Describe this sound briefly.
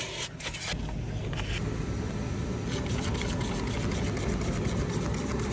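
A loud even hiss.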